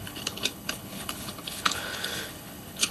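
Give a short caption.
Small metal clicks and clinks of a nut-driver and spanner working on steel nuts and parts, tightening the nuts that hold a model locomotive's reversing stand together.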